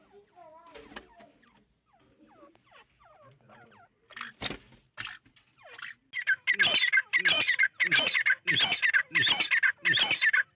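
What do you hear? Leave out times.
White teetar (partridges) calling.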